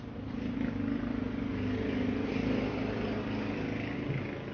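A steady engine drone with a low hum, swelling a little through the middle, with a short click at the start.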